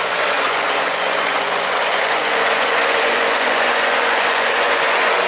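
Heavy engine of a two-wheel-drive pulling tractor running loud and steady, with a brief dip near the end.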